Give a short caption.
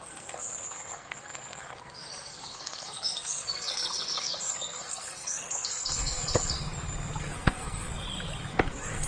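Outdoor ambience with small birds chirping and singing quick repeated trills.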